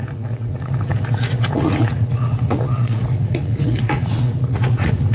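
A metal ladle stirring mung bean soup in a steel pot, with a few light clinks against the pot over a steady low hum.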